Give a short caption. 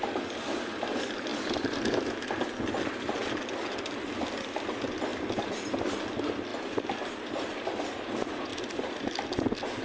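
Freight train of tank cars rolling past at steady speed, the wheels knocking again and again over rail joints through a continuous rolling noise.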